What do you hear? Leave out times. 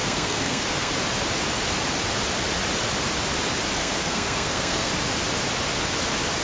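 Steady, even hiss of noise that does not change, with no distinct eating sounds standing out from it.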